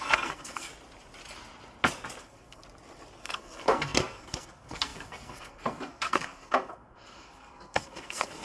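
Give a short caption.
Irregular knocks and clatters of scrap wood from a demolished chicken coop being picked up and dropped.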